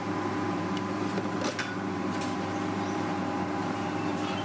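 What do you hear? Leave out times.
Steady hum of commercial kitchen machinery, such as the exhaust hood fans over the grill.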